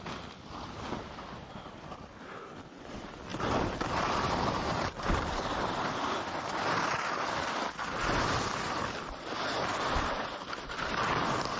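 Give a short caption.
Skis scraping and carving over snow through a run of turns, mixed with wind rushing over the microphone; the hiss swells and fades again and again as the skier turns.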